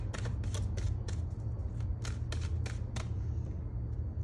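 A deck of tarot cards being shuffled by hand: a quick run of sharp card flicks for about three seconds, then it stops.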